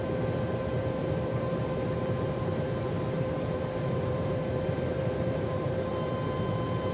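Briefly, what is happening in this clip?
Steady rush of airflow and engine noise heard inside a KC-10 Extender tanker in flight, with a few steady whining tones.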